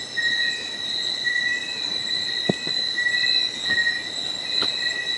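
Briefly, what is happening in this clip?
Night insects such as crickets chirping: a continuous high trill.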